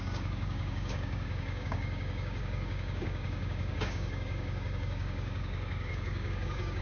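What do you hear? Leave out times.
Pickup truck engine idling steadily, with occasional knocks and clunks as heavy cardboard-boxed HVAC units are handled on its lift gate.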